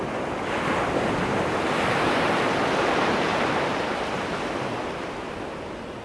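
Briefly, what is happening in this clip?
Ocean surf breaking and washing in, a continuous rush that swells with each breaker and ebbs between them.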